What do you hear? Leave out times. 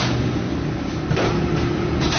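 A small engine running steadily.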